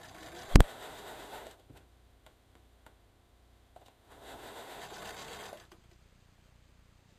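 Electric sewing machine running a zigzag stitch in two short bursts, one about half a second in and another around four and a half seconds in. A single very sharp, loud click comes about a second and a quarter in, the loudest sound here, with a few faint ticks between the runs.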